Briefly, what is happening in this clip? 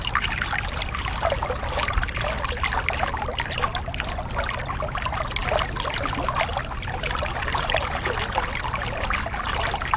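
Small mountain stream trickling and splashing over a short rocky cascade into a pool: a steady, bright sound made of many fine splashes, with little low rumble.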